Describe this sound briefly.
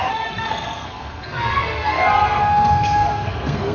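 Live game sound of a basketball being dribbled on a hardwood gym floor, with many short sneaker squeaks as players cut and stop, and scattered voices of players and spectators.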